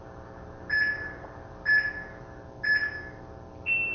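Workout interval timer counting down: three short beeps about a second apart, then a higher, longer tone marking the end of the work interval.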